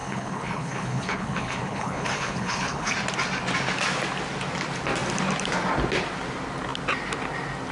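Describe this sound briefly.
A cat eating slowly from a plate.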